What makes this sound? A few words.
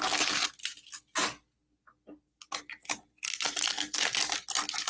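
card pack wrapper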